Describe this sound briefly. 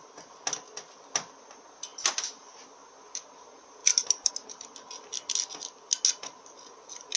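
Small steel valve parts clicking and tapping against a cast iron Powerglide valve body as a valve, its spring and retainer pin are worked back into their bore, in scattered sharp clicks.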